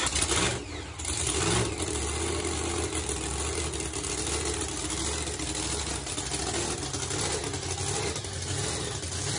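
Race V8 in a no-prep Chevy Nova drag car firing up: it catches suddenly with a rising rev, revs up again about a second in, then settles into a steady, loud idle.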